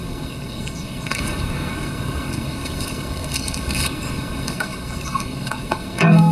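A single sharp metal clank about six seconds in, ringing with a clear pitched tone that fades over most of a second, like cookware being struck or set down. Faint short high chirps come before it.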